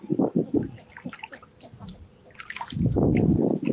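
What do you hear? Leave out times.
River water splashing in irregular bursts as a fish caught on a bottle-float hook line thrashes at the surface, jerking the plastic bottle about.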